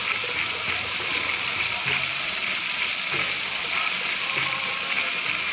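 Steady hiss and splashing of a fountain's rows of small water jets, with the chatter of a large crowd behind.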